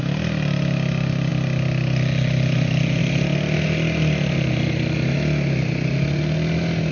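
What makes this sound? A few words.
motorcycle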